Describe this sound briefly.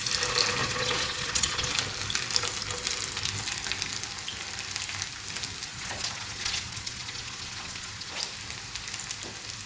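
Minced chicken kababs shallow-frying in hot oil over a low flame.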